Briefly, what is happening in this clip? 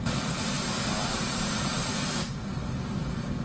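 Test noise from a phone signal-generator app played through a mixer.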